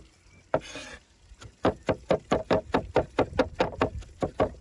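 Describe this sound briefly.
Heavy cleaver chopping onion on a wooden cutting board. A few single strokes come first.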